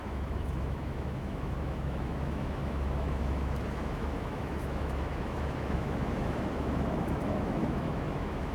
南濱公園, Hualien City - sound of the waves
sound of the waves
Zoom H2n MS+XY